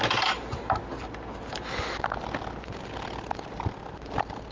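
Hand work with a Torx driver on a Cummins ISX ECM's aluminium case as its screws are taken out: a short burst of scraping and clicking near the start, then three sharp metal ticks spread through.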